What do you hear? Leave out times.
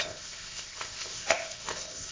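Chopped garlic sizzling in hot oil in a frying pan while being stirred with a spatula, frying until golden brown. A steady high sizzle, with a few sharp clicks of the spatula against the pan.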